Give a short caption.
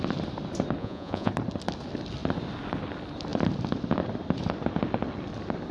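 Fireworks going off without a break.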